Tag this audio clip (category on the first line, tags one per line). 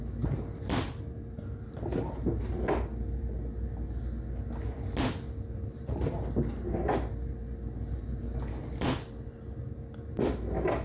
Sound effects > Objects / House appliances
refrigerator
close
door
foley
fridge
Phone-recording
open